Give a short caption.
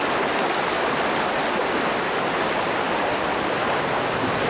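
Steady rushing of a river flowing past close by.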